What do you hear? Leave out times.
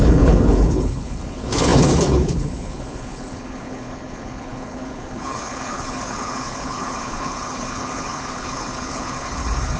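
Vertical machining center running: a steady mechanical hum.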